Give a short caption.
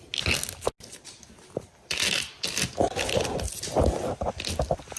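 Chef's knife chopping celery on a plastic cutting board: irregular knocks of the blade and short scrapes as the diced pieces are pushed and gathered up.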